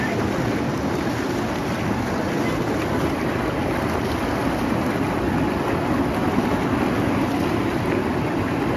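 Spa pool's massage waterfall jet pouring heavily onto a person's shoulders and back and splashing into the pool water: a steady, unbroken rush.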